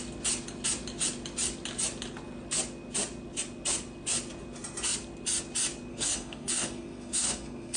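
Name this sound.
spray can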